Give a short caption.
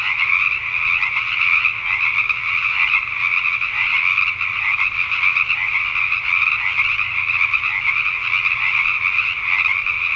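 A dense chorus of Pacific tree frogs (Pacific chorus frogs) calling, many voices overlapping into a continuous, unbroken sound.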